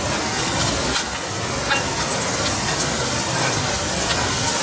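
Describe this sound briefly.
Diced onion sizzling in butter and vegetable oil in a frying pan, a steady hiss.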